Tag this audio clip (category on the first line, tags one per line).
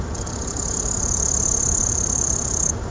Soundscapes > Nature
Orthoptera
summer